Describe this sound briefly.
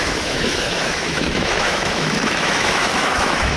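Wind rushing over the microphone of a chest-mounted action camera while skiing downhill, mixed with Head alpine skis hissing and scraping over packed snow. The sound surges and fades with the turns.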